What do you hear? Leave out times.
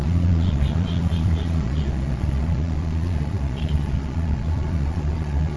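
Fishballs deep-frying in a wok of hot oil over a steady low drone.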